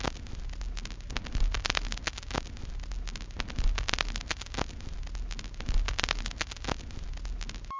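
Crackling static over a low hum, dense with irregular clicks, which cuts off suddenly near the end and is followed by a short beep.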